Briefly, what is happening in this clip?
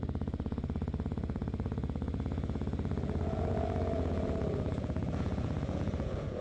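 KTM 450 supermoto's single-cylinder four-stroke engine running at low speed under the rider, heard through a helmet camera.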